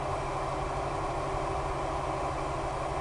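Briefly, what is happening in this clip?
Steady drone of the RC plane's E-flite Power 10 brushless electric motor turning an 11x7 APC propeller at constant cruise throttle, mixed with rushing air noise.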